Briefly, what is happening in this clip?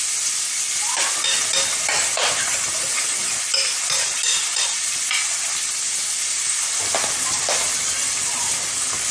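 Saltfish fritter batter frying in a pan with a steady sizzle.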